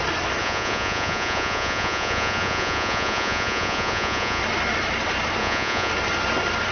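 Heavy diesel engine running steadily with a low, fast-pulsing drone: a fire appliance driving its pump to feed the hose jets. Over it is a dense, steady hiss.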